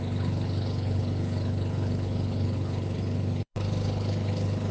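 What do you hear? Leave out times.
Engine of a motorized outrigger boat running steadily under way, a loud even drone with a deep hum.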